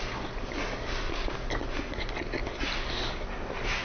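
A man chewing a bite of sous vide chuck roast dressed with demi-glace, with faint soft clicks, over a low steady hum.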